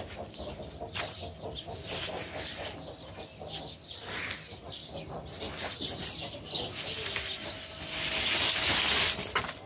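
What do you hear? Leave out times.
Scattered rustling and scuffing, like a young monkey scrabbling in sand and netting, with small bird chirps in the background.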